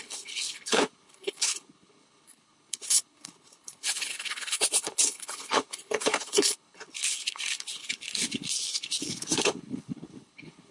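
Corrugated cardboard pieces being handled, slid and pressed together on a cardboard-covered table: rustling and scraping, with a few knocks as pieces are set down.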